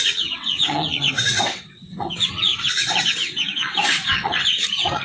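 A brood of young ducklings peeping rapidly and continuously in short, high calls, with a brief lull about two seconds in.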